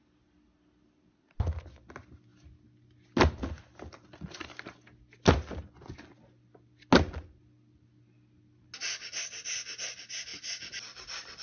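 Four hard thumps of a school binder and book being set down on a wooden floor, then, from about eight and a half seconds in, a fast, rhythmic scratching of a pencil on a paper worksheet.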